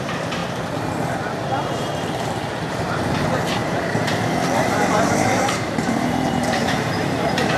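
Busy street ambience: background voices of people talking, mixed with motor traffic running.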